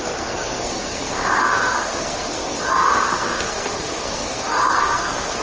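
A fox barking three times, short calls spaced a second or two apart, over a steady background hiss.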